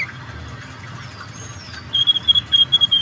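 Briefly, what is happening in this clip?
Kolibri ninja (Van Hasselt's sunbird) calling and singing.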